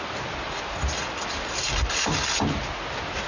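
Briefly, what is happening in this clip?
Old rice paper being torn and peeled off a wooden shoji screen's lattice by hand: irregular rips and crinkling rustles, with occasional knocks of the wooden frame.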